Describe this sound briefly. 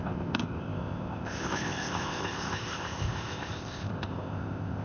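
Big-game conventional fishing reel being wound under the heavy load of a hooked shark, a run of light mechanical clicks, over a steady low hum from the boat's idling outboard.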